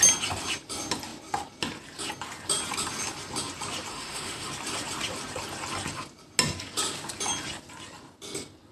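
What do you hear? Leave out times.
Metal spoon stirring a thick, creamy mixture in a porcelain bowl, scraping and clinking against the bowl's sides.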